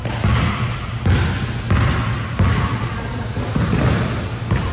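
Basketball bouncing on a court floor: four sharp thumps, a little under a second apart, in the first three seconds.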